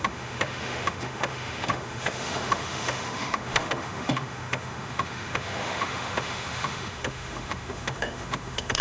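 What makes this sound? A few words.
mantel clock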